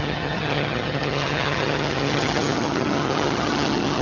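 Steady drone of airliner engines running on the apron, a constant rumbling noise with no pauses.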